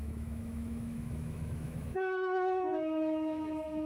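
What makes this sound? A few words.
train horn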